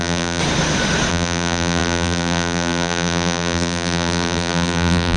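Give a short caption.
Belt-driven pillar drill press running steadily, its bit cutting into a metal mould plate.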